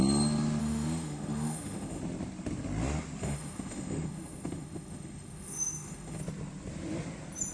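Trials motorcycle engine revving in quick rises and falls as the bike climbs an obstacle, then running lower with short throttle blips. There is a dull thump about three seconds in.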